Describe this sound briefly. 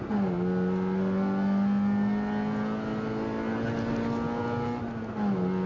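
Rally car's engine heard from inside the cabin, pulling hard through the gears on a special stage.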